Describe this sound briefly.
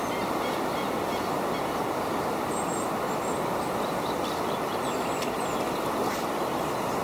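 Steady rushing of a flowing river, even throughout.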